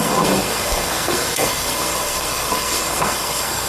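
Chopped onion and tomato frying in olive oil in a pot, a faint steady sizzle, with one sharp click about one and a half seconds in.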